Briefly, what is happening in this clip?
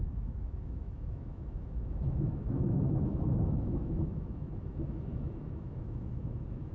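A long, deep roll of thunder.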